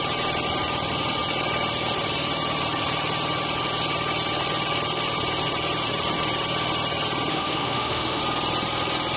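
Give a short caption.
Dnepr MT9 sidecar motorcycle's flat-twin engine running steadily.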